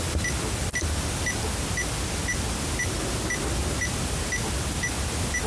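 Socket & See DIT 400 insulation tester beeping faintly and evenly, about two short high beeps a second, while its test button is held down for a 500 V insulation test.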